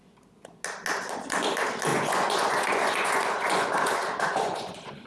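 Audience applauding, starting about half a second in, easing off slightly and then cutting off abruptly near the end.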